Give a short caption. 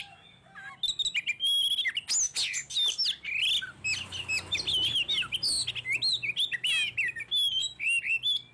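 Oriental magpie-robin singing in full voice: a rapid, nearly unbroken run of high, varied chirps and whistles.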